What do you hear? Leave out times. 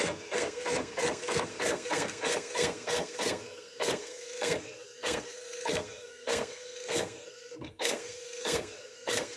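Desktop printer printing.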